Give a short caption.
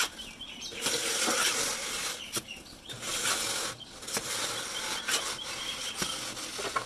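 Steel masonry trowels scraping, rubbing and tapping wet cement mortar onto brick in irregular strokes as the walls of a septic tank are plastered.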